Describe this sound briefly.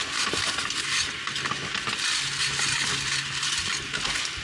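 Close handling noises: a busy run of clicks, clatter and crinkling of packaging.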